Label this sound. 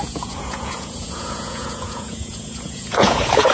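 fish splash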